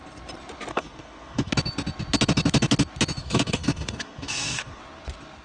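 Slag hammer chipping the slag off a freshly laid stick-weld bead on steel plate: a rapid run of sharp metallic taps, about ten a second at its fastest, with scattered single taps around it and a short scrape near the end.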